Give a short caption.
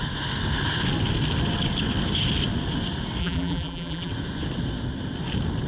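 Jet ski engine running hard and steady to pump water up the hose to a Flyboard, with the rush of the water jets spraying under the rider.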